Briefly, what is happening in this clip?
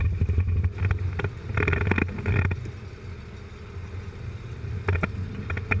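A Jeep Cherokee XJ crawling along a rough trail, heard from beneath the vehicle: a steady low engine and drivetrain drone with frequent knocks and clatter from the tyres and running gear working over sticks and stones.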